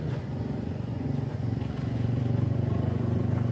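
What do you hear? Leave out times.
Small motorcycle engine running under load as the bike climbs a steep dirt slope, growing louder as it approaches.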